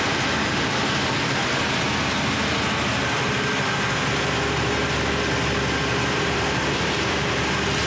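Mercedes-Benz OF 1318 bus's diesel engine running steadily at a constant loud level, with a faint steady whine coming in about four seconds in.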